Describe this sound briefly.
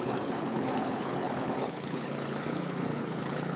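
Poulan Pro PP521ES single-stage snowblower's 136cc four-stroke engine running steadily under load while its auger throws snow, the engine note shifting a few times along the way.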